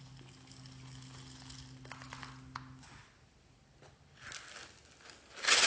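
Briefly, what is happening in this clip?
A small zippered coin purse is pulled open in short zipping pulls, with rustling and crinkling as the purses are handled.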